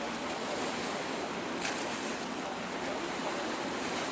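Steady rush of water from a small boat moving through harbour water, mixed with wind on the microphone, with a brief louder swish about two seconds in.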